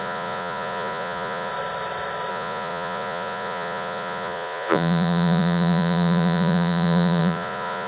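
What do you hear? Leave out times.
Flashforge Guider 2 3D printer's stepper motors whining steadily while powered during bed levelling.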